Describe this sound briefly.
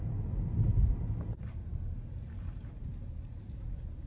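Low road and engine rumble of a moving car, heard from inside the cabin, with some wind on the microphone.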